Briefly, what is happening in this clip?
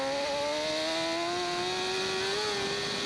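A 2014 BMW S1000RR's inline-four engine racing along a track.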